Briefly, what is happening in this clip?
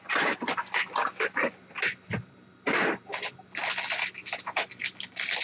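Sealed foil trading-card pack being picked up and handled, with scattered crinkles, taps and clicks.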